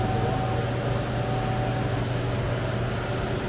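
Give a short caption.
2006 PROTH PSPGP 1522 AHR CNC gantry surface grinder running, a steady machine hum with several steady tones over a broad hiss as the wheel grinds a plate under flowing coolant.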